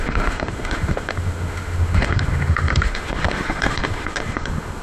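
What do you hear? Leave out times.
Alpine coaster sled running down its steel rail track: a steady low rumble from the wheels with frequent irregular sharp clacks, and a faint steady whine.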